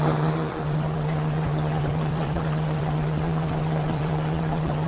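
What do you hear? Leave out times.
Johnson 9.5 hp two-stroke outboard running under throttle, pushing a 12-foot jon boat up onto plane, with water rushing along the hull.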